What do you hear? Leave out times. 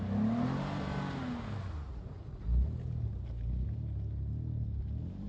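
A Hyundai SUV's engine revving up and down over and over as it is driven hard through mud, wheels spinning.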